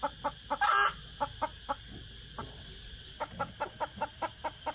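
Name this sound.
chicken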